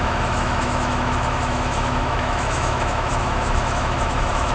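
Marker pen writing on a board: runs of short, scratchy strokes, faint over a low steady room hum.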